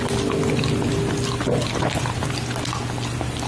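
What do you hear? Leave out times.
A corgi licking and chewing peanut butter: faint, scattered wet smacks and tongue clicks.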